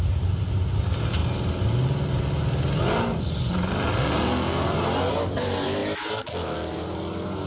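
A Chevrolet Chevelle and a Jeep Grand Cherokee at a drag-strip start line, engines idling and revving, then launching about three seconds in and accelerating hard down the strip. Their engine notes rise as they pull away, then ease off a little as they get farther away.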